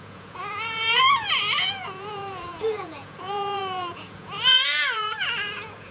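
An infant crying in a string of wailing cries, the loudest about five seconds in.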